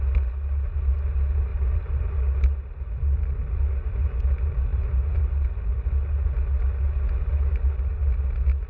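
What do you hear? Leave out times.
Wind buffeting the microphone of a camera on a moving bicycle, a steady low rumble with occasional sharp clicks.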